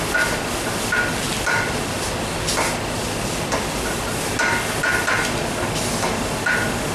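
Whiteboard being wiped with a hand-held eraser: a series of about nine short clicks at uneven intervals, each with a brief ring, as the eraser knocks against the board.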